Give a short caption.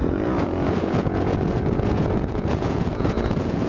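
Suzuki DR-Z400SM supermoto's single-cylinder engine under way, its revs climbing and dropping again and again as the rider runs through the gears, with wind rush on the helmet microphone.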